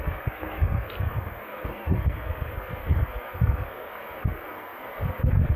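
Handling noise of a lip lacquer tube being opened: irregular soft low thumps and knocks over a steady faint hiss, the loudest thump about five seconds in.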